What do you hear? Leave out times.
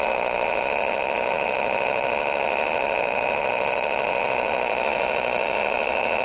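Portable 12-volt tyre-inflator air compressor running steadily, its small motor and piston pump making a constant, vibrating hum while it pumps air into a bike tyre.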